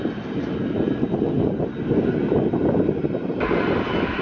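Business jet engines on the runway, a steady rumbling noise. About three and a half seconds in it cuts to another jet's engines, adding a steady high whine.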